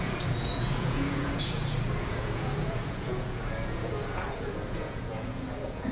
嘉義東市場, Chiayi City - Walking in the very old market
Walking in the very old market, Traffic sound
West District, Chiayi City, Taiwan, 18 April